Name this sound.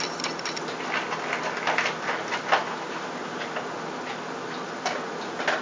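clicks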